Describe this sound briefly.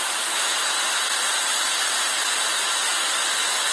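Handheld blow torch flame hissing steadily as it melts a brass padlock.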